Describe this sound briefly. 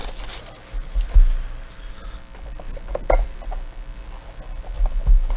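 Cardboard trading-card hobby box being unwrapped and opened by hand: plastic wrap crinkling and tearing and the cardboard rustling, with scattered clicks and low handling knocks.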